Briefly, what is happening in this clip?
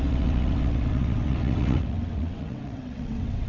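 An engine running steadily, its pitch shifting a few times.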